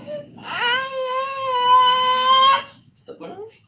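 Baby's high-pitched scream held at one steady pitch: one ends just after the start, and a second lasts about two seconds before cutting off, followed by a few short faint squeaks near the end.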